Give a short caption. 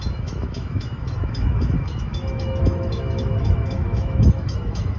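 Amtrak passenger train horn sounding a series of blasts as the train approaches.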